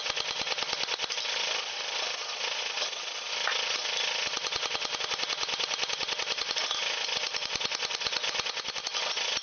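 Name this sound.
power hammer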